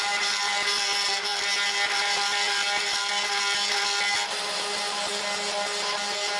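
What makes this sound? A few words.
CNC router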